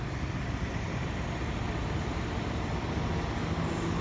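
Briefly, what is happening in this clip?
TECO Line streetcar running along street track.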